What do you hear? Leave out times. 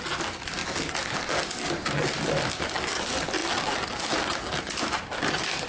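Latex modelling balloons (yellow 260s) rubbing against each other and the hands as they are twisted and locked together: a continuous scratchy rubbing with many small clicks.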